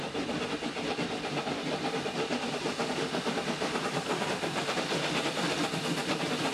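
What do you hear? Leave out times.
Double-headed steam train approaching, the locomotives' exhaust beats and the running of the train growing steadily louder as it nears.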